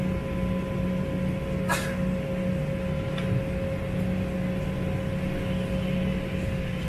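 Steady cabin noise inside an Embraer regional jet parked at the stand: a low hum under a held whine that begins to sink in pitch near the end, with a single click about one and a half seconds in.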